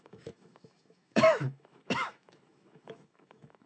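A person coughing twice, the first cough the louder, about three quarters of a second apart.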